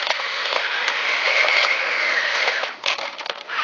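Heng Long 1/24 RC tank's small electric drive motors and gearboxes whining as it drives over dirt, with light clicking from the plastic tracks; the whine drops out briefly about three seconds in. The motors are running slowed, fed through voltage-dropping diodes.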